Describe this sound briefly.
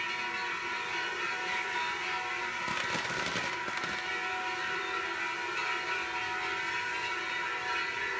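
Festival fireworks fountains showering sparks with a loud, steady hissing roar that carries whistle-like tones.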